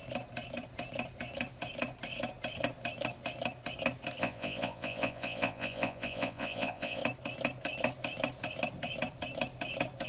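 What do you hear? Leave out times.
Low-temperature-differential Stirling engine running steadily, its flywheel turning with an even rhythm of light mechanical clicks.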